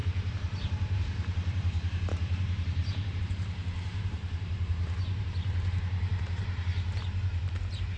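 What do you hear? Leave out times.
Train running.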